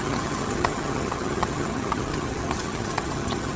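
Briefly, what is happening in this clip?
Car interior noise while driving: a steady engine and road rumble heard from inside the cabin, with a few light, irregular ticks.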